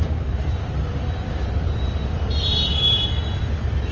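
Steady low rumble of street traffic, with two sharp knocks right at the start and a brief high-pitched tone about two and a half seconds in.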